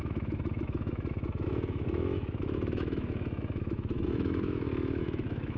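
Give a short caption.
KTM dirt bike engine running under the rider on rocky singletrack, the engine note swelling with bursts of throttle several times.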